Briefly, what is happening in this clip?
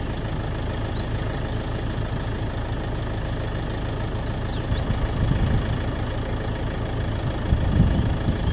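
A vehicle engine idling steadily throughout.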